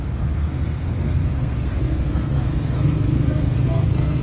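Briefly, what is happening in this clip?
Street traffic rumble.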